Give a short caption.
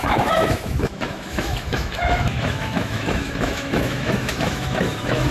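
Running footsteps slapping on a stone-paved street: quick, irregular strikes that grow louder as runners come closer. Voices are heard at times.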